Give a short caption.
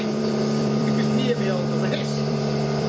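A man talking over a steady hum that shifts in pitch a few times.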